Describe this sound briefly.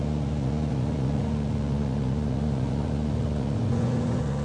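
Light aircraft's piston engine and propeller heard from inside the cabin in cruise: a steady drone with no change in power, its tone shifting slightly a few times.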